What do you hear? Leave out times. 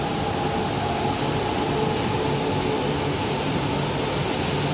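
E4 series double-deck Shinkansen pulling out of the station, passing close by at low speed. The traction motors whine in several steady pitched tones over rolling and rumble noise, and it grows steadily louder as the train gathers speed.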